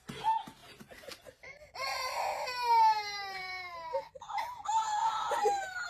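Babies crying: short whimpers, then from about one and a half seconds in long wailing cries that slide down in pitch.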